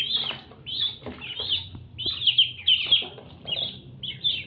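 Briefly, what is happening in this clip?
A group of ducklings peeping, many rapid, high-pitched calls overlapping almost without a break.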